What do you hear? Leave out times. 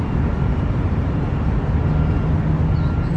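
Steady low rumble of city traffic noise.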